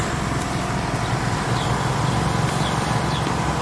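Steady car cabin noise heard from the back seat: a low, even engine hum with a haze of road and air noise.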